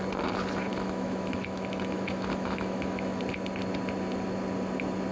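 Small, irregular clicks and ticks of metal side cutters against the metal deck plate of a Sony Walkman cassette mechanism as a tiny metal rivet is worked at, about a dozen light taps spread over a few seconds.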